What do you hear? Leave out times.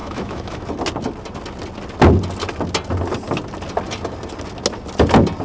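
Heavy thunderstorm downpour hissing steadily on a road and a parked car, with irregular sharp knocks of hailstones striking close by.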